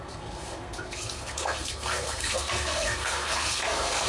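Bathwater splashing and sloshing around a dog in a tub: little is heard in the first second, then irregular splashes start and grow louder toward the end.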